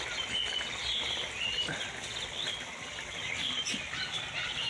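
Small birds chirping, many short quick calls, with a couple of faint clicks.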